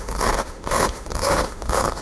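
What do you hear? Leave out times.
Hook-and-loop (Velcro) strip being peeled off a soft-top bow.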